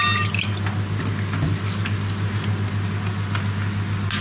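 A small glass cup clinks against a stainless-steel pot with a short ringing note as it is dipped into weak potassium permanganate solution. Scattered drips of liquid and light taps follow.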